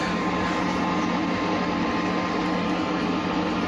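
Steady hum and hiss of a running home distillation setup, with a faint constant tone in it.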